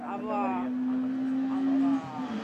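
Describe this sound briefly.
Small racing hatchback's engine revving hard, its pitch climbing and dropping again and again as the driver accelerates and lifts between chicanes.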